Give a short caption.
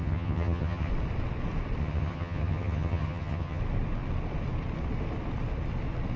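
Inside a double-decker bus driving through heavy rain: a steady low rumble of engine and tyres on the wet road, mixed with the hiss of rain on the bus.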